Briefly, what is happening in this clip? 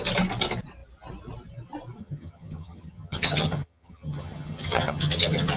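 Typing on a computer keyboard in several short bursts of quick keystrokes, with pauses between them.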